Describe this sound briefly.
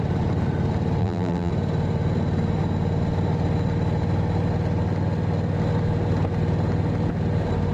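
Steady engine and road noise of a vehicle cruising along a paved road, heard from inside behind the windshield: a constant low drone.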